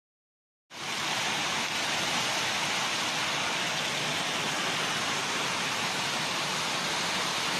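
Heavy rain pouring down: a dense, steady hiss that starts abruptly about half a second in.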